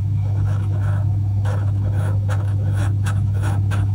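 Pigment-ink fineliner pen scratching on sketchbook paper in quick short strokes, about three a second, as it fills in a black area. A steady low hum runs underneath.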